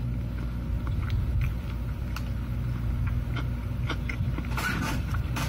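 A person chewing a mouthful of veggie burger close to the microphone: soft wet mouth clicks and smacks, with two short, louder bursts of noise about four and a half seconds in and near the end, over a steady low room hum.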